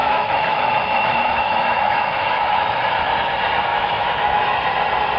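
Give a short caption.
Model freight train running along a layout's track.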